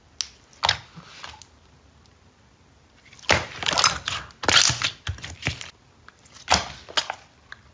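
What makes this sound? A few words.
slime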